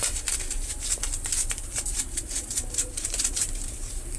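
Chili flakes sprinkled onto a cheese-topped pizza on a steel plate: a light, irregular pattering of small ticks, with two sharper clicks just after the start.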